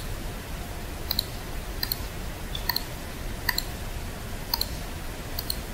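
Computer mouse clicking faintly: about seven quick double clicks, roughly one a second, each a press and release.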